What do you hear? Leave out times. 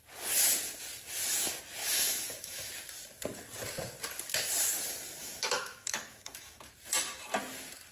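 Irregular metallic clicks and knocks with rustling between them as a replacement snowblower carburetor is handled and fitted onto its engine mount.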